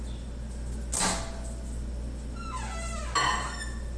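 Kitchen handling sounds: a sharp knock about a second in, then a click with a brief ringing tone near the end, as cups and appliances are handled at the counter and microwave.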